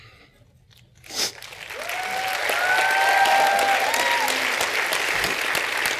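A congregation breaks into applause about a second in, building quickly and holding steady, with cheering and whoops from the crowd over the clapping as the newlyweds kiss.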